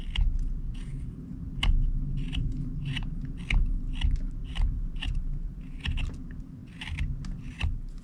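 Carving knife paring thin cuts off a small wooden block: faint, crisp slicing strokes at about two a second, stopping shortly before the end.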